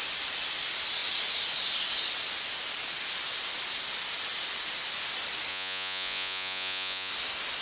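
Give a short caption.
Diesel-heated steam car wash machine running, with a loud, steady high-pitched hiss of pressurised steam.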